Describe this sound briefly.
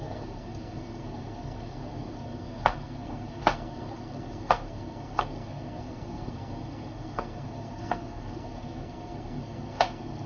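Beef chuck cubes browning in oil in a stainless steel pot, sizzling steadily.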